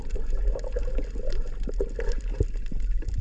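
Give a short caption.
Water heard through an underwater camera during a freedive.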